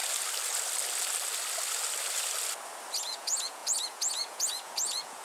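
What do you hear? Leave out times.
Water rushing over rocks in a small stream, a steady noise.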